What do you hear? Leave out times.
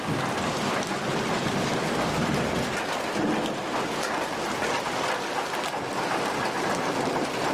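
Hail pelting down on pavement: a dense, steady hiss of falling hailstones, with many small sharp ticks from individual stones striking the ground.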